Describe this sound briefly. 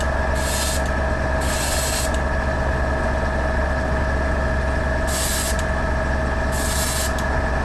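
Airbrush spraying silver paint in short hissing bursts, again and again, as the trigger is pulled and released. Under it a steady electric motor hum with a constant whine runs without a break.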